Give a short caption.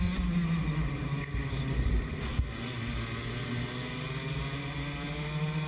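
Racing kart's two-stroke engine heard onboard at full throttle.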